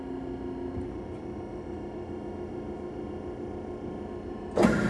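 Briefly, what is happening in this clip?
Kasto automatic vertical band saw running.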